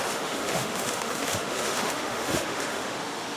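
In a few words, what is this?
stream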